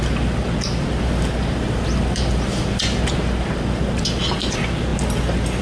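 Mealtime table sounds: scattered light clicks of chopsticks against the dishes and the pan, the sharpest about two and a half seconds in, with chewing close to the microphone over a steady low hum.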